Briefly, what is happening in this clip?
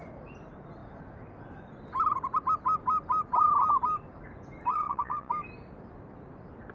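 Zebra dove (perkutut) singing.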